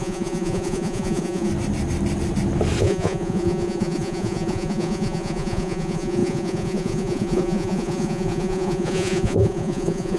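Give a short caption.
Coloured pencil shading on the paper of a colouring book: a faint, soft scratching, with scattered light ticks.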